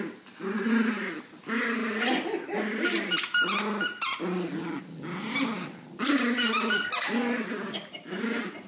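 Dogs play-growling during a tug-of-war over a plush toy: a run of short growls that rise and fall, about one a second, with sharp clicks mixed in.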